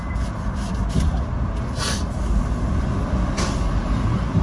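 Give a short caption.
Low rumble of a motor vehicle that grows louder.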